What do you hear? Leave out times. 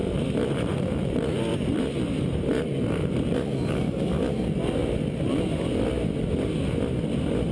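Motocross dirt bike engine racing.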